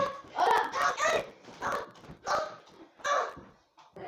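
Boys laughing and shouting in a string of short, loud bursts, about six in four seconds.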